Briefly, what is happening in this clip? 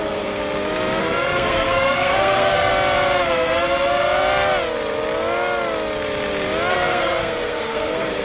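QAV250 FPV racing quadcopter's brushless motors and propellers whining under a 4S battery, heard from the onboard camera, the pitch constantly rising and falling with the throttle.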